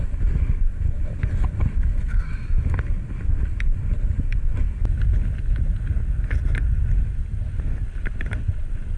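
Wind buffeting the microphone of a cyclist's camera while riding: a steady low rumble, with scattered small clicks and rattles.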